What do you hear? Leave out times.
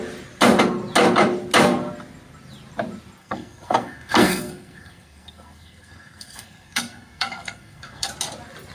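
Irregular metallic clanks and knocks from hand tools and steel brake parts being worked at a tractor's rear brake housing during a brake lining change, some ringing briefly.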